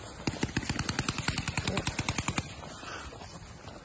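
Paintball marker firing a rapid burst of about twenty shots at roughly ten a second, starting about half a second in and stopping after about two seconds.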